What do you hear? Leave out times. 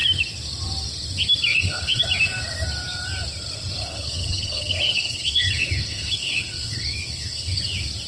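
Dawn chorus of small birds giving many short chirps, over a steady high drone of insects.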